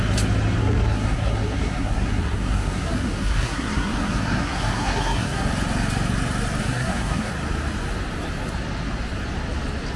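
Street traffic: a car drives past close by at the start with a low engine hum, which fades into steady road noise from passing vehicles.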